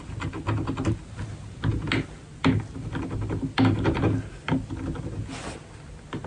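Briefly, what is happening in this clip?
Agate burnisher rubbing and tapping over gold leaf in the crevices of a gilded carved ribbon ornament, pressing down and polishing the leaf: faint, irregular little clicks and scratches.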